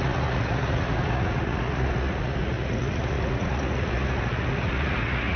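Steady road noise heard from a moving motorbike in city traffic: a low, even rumble of engine, tyres and passing wind.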